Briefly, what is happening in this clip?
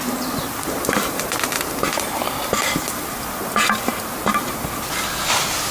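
Wooden spoon scraping and knocking against a cast iron pan while baked beans are spooned into a wooden bowl: a scatter of short clicks and knocks.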